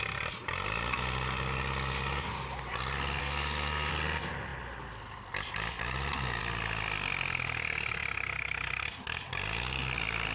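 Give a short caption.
Belarus tractor's diesel engine running hard under load. Its revs dip and rise again several times as it strains to pull a badly stuck, fully loaded sugarcane trolley.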